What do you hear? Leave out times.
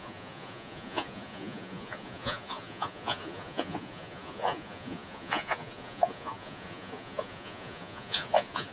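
A steady, high-pitched insect trill, typical of crickets, runs throughout. Over it come scattered soft clicks and smacks of someone eating with the fingers and chewing, a few of them sharper.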